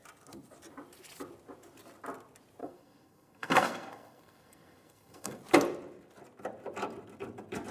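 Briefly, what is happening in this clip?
Pneumatic impact wrench hammering on a rusted fuel-tank strap bolt to break it free. It starts in short spurts.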